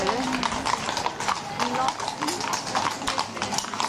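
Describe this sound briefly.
Horses' hooves clip-clopping on a paved stone street as several mounted horses walk past, a steady run of many overlapping hoof strikes.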